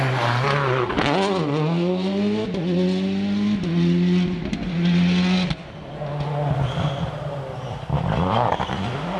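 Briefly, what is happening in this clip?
Rally cars driven flat out, one of them a Ford Focus WRC. The engine note climbs and falls back again and again as the drivers shift and lift for the bends.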